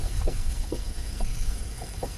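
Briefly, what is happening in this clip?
Wind rumbling on the microphone, with small waves knocking against the boat's hull in irregular soft taps.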